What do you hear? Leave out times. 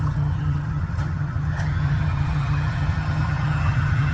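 Steady low engine drone.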